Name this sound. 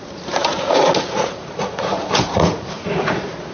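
cordless drill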